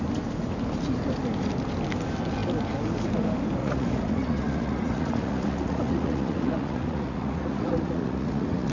Soukenné Náměstí, Liberec /Soukenné square, Liberec (Reichenberg) - street traffic
Steet trafic on Soukenné square, recorded at lunch on a bench with Tascam DR-05X
Liberecký kraj, Severovýchod, Česká republika, 8 June 2020, ~14:00